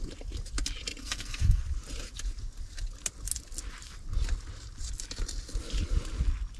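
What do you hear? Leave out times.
Close handling noise: scattered clicks, scrapes and knocks over a low rumble as a crab hook is worked into a mud crab's hole in the muddy mangrove bank from a kayak.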